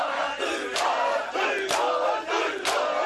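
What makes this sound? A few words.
chest beating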